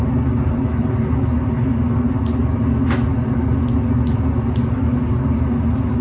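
Steady low mechanical hum of room background noise, with a few faint clicks in the middle.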